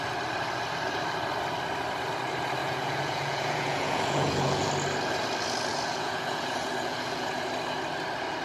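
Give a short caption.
Homemade tracked rice harvester's engine running steadily under working load.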